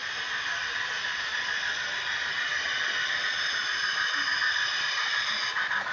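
Sound decoder in an HO scale brass Southern Pacific 4-10-2 model steam locomotive playing steam locomotive sound through its small speaker: a steady hiss, which becomes a pulsing beat with light clicking about six seconds in.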